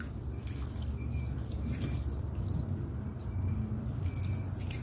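Water pouring in a thin stream from a plastic watering can's spout over a hand onto potting soil, with many small splashes.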